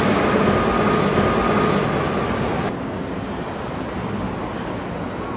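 Distant train running on the tracks: a steady rumble with a faint whine. About three seconds in it drops suddenly to a quieter steady background hiss.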